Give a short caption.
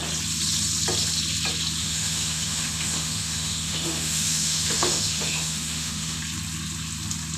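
Freshly added sliced onions sizzling in hot oil in a kadhai. They are stirred with a spatula that scrapes and knocks against the pan several times over a steady frying hiss.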